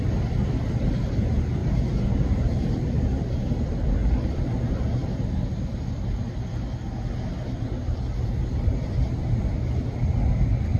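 Car engine and tyres giving a steady low rumble with a constant hum as the car moves slowly off down the street.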